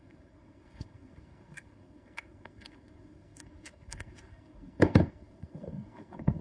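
Handling noise of a small plastic slime tub: scattered faint clicks, then two sharp knocks in quick succession about five seconds in as the tub is set down on the table, and a duller thump near the end.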